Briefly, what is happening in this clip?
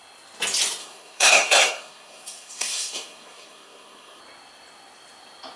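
Chopsticks clinking and scraping against a frying pan of chicken in sauce.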